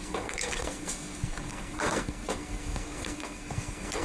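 Handling noise from small parts on a table: a few sharp clicks and taps as a felt-tip marker is put down and the small metal housing of a geared synchronous motor is picked up, the loudest tap about two seconds in.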